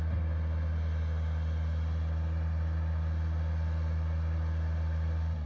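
2008 Bobcat S175 skid steer's diesel engine running steadily with a deep, even note, then shut off about five and a half seconds in, its pitch sliding down as it winds to a stop.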